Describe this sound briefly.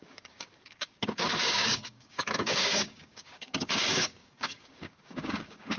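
Cordless drill/driver running in about a dozen short bursts, spinning out the Torx screws that hold a plastic underbody panel.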